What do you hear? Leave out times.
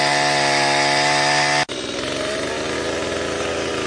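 Small two-stroke chainsaw cutting dry, dead birch logs.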